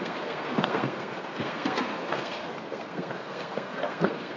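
River rapids: fast water rushing over rocks, a steady rush dotted with small gurgles and splashes.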